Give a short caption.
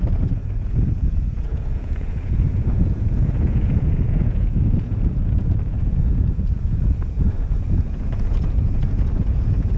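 Wind rushing over the microphone of a mountain bike descending fast down a dirt forest trail, a loud steady rumble mixed with tyres running over dirt and stones. A few clicks and rattles from the bike come through.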